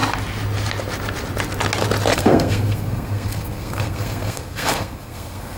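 Hands pressing, smoothing and pinching soft wet clay: irregular soft squelches and light taps. A steady low hum runs underneath and stops about four and a half seconds in.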